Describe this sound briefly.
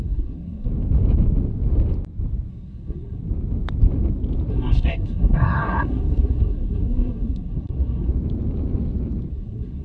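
Wind buffeting the microphone in a steady low rumble.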